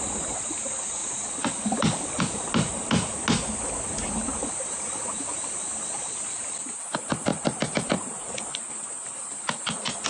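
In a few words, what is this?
knocking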